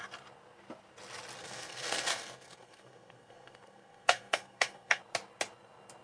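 An egg tapped six times in quick succession against the rim of a bowl to crack its shell, after a soft rustle of handling.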